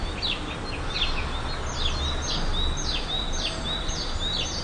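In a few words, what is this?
birds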